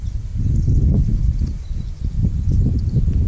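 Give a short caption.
Gusty wind buffeting the microphone.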